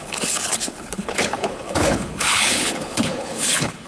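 Steel tool chest drawers being shut and pulled open on their slides: scattered clicks and rattles of tools, a knock about two seconds in, then about a second of sliding rush.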